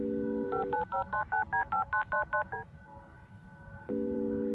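A steady telephone dial tone, then rapid touch-tone keypad dialing, about seven beeps a second for two seconds; near the end the dial tone returns just before a second run of dialing starts.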